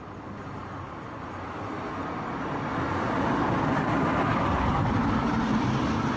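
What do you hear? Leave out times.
A car passing by.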